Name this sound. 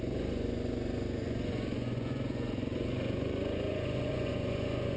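ATV engine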